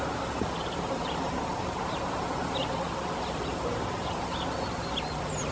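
Small songbirds giving faint, short high chirps and call notes scattered through, with two short falling notes near the end, over a steady low background rumble. A single sharp click comes about half a second in.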